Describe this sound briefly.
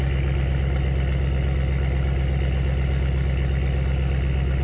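2019 Ford F-250's 6.7 L Power Stroke V8 turbo-diesel idling steadily soon after a cold start. It runs emissions-deleted on a 90 hp tune through a 4-inch race pipe, so the idle comes straight out the tailpipe unmuffled.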